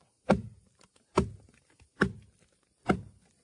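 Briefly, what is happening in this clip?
A tool striking wood, blow after blow: three spaced strikes.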